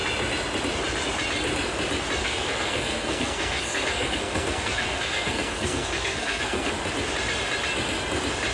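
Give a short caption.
EP20 electric passenger locomotive and its train approaching, growing steadily louder.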